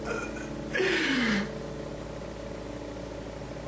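A man lets out a short sigh about a second in, falling in pitch. After it there is only a faint steady hum of room tone.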